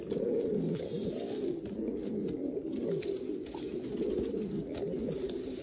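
Male pouter pigeon cooing over and over, a low warbling coo.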